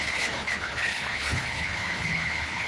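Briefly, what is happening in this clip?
Electric motor of a remote-controlled toy dump truck whining steadily as it drives across a hardwood floor.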